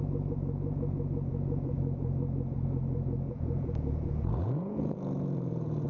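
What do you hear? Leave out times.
Chevrolet Camaro SS 6.2-litre V8 heard through a stainless axle-back exhaust with no mufflers.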